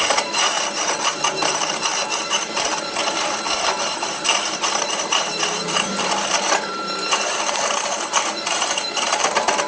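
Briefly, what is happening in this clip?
Wood lathe running with a hand-held turning tool cutting and scraping a spinning wooden blank: a continuous rough, chattering scrape of steel on wood over the machine's steady hum.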